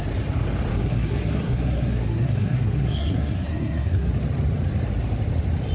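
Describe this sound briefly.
City street traffic heard from a moving motorbike: short vehicle-horn toots come several times over a steady rumble of engines.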